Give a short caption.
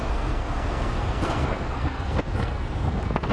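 Road and tyre noise inside a car's cabin while driving, a steady low rumble with hiss.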